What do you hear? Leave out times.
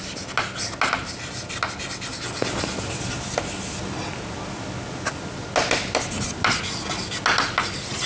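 Chalk on a chalkboard.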